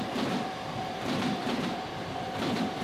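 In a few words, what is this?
level crossing bell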